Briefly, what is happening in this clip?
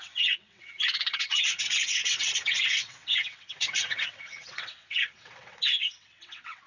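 A flock of budgerigars chattering: a constant stream of overlapping short squawks and chirps.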